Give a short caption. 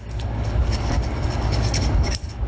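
Hand-sanding a seam on a small plastic scale-model engine part.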